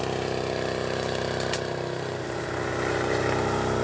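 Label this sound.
sprayer engine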